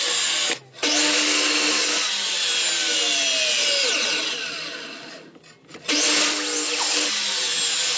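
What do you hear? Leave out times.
Light clicks and taps of a tape measure and steel square on a pallet board.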